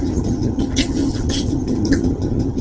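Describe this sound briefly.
Close-up eating sounds of a soft pumpkin muffin: quiet chewing with scattered small clicks.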